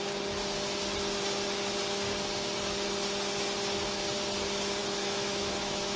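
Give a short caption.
CNC milling machine cutting 6061 aluminum with an end mill under flood coolant: a steady machine whine with several held tones over the hiss of coolant spray.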